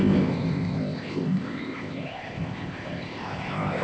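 Street traffic with a motor vehicle engine humming, fading over the first two seconds or so and building again near the end.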